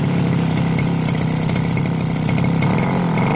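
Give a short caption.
Small two-stroke grass-cutter engine, rigged as a boat's outboard motor, revving up and dropping back several times.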